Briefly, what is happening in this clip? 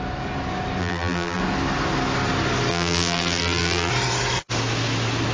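Gleaner combine harvester running.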